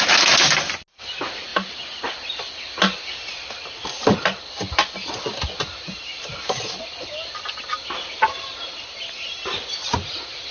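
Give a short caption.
Irregular knocks, taps and clicks from bamboo being worked by hand.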